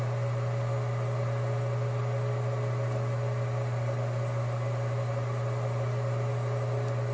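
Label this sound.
lathe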